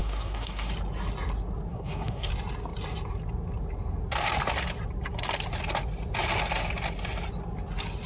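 A person chewing a mouthful of grilled chicken sandwich, with rustling and crinkling of the sandwich's foil-lined paper wrapper about four seconds in and again near the end, over a steady low hum.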